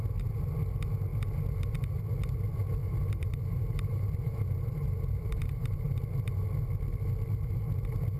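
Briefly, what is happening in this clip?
Steady wind rush buffeting the microphone of a handlebar-mounted camera on a road bike riding along at speed, a constant low rumble with no breaks.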